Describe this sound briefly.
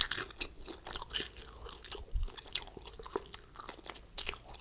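Close-miked crunching and chewing of a crispy, crumb-coated fried soya drumstick.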